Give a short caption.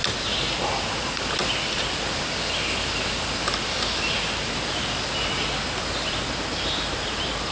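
A screwdriver and hands working on a gas string trimmer's engine.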